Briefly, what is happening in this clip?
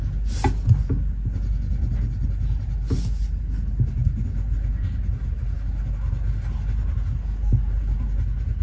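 Leo&Leo Carbon Line wax-core colored pencil faintly scratching over paper as it colours.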